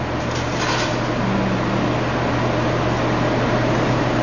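Steady low hum and fan-like whoosh of kitchen machinery. Metal tongs lightly clatter and rustle as crispy bacon is moved onto plastic wrap, once about half a second in and again near the end.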